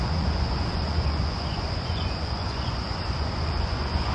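Crickets chirping in a steady, continuous high-pitched chorus, over a low rumble.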